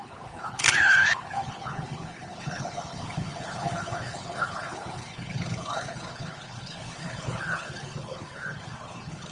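A camera shutter firing once, about half a second in, over a quiet background with faint voices.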